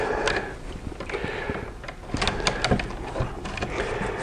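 A 1.5 mm² PVC single-insulated cable being fed through conduit into a switch box: faint rustling and scraping with scattered small clicks and knocks, more of them in the second half.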